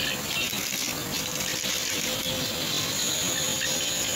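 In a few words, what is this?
bird nest rustling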